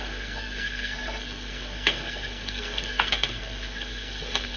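Sharp snaps and crackles of a car battery charger's output clamp sparking as it is clipped onto a resistor dummy load: one loud snap about two seconds in, then a quick cluster of crackles about a second later, with a faint steady hum underneath.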